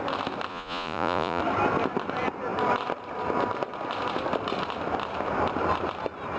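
Fireworks and firecrackers going off all over, a dense, unbroken crackle of many small pops.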